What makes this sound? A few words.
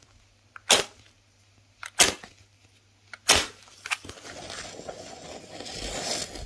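match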